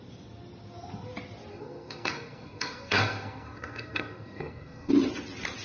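A few light knocks and clicks of kitchen things being handled on a stone counter, the loudest about two and a half seconds in with a short ring after it. A softer thump and rustle comes near the end.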